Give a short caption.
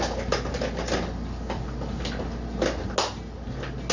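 Plastic lid and side clips of an electric lunch box being pressed into place: a series of short, sharp plastic clicks and knocks.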